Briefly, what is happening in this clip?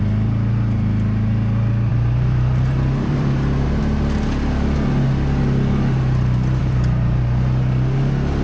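CF Moto UForce 550 side-by-side's single-cylinder engine running while driving off-road.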